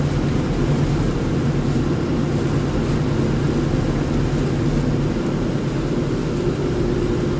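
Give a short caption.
Steady low drone of a car's engine and tyres, heard from inside the cabin while driving on a snow-covered road.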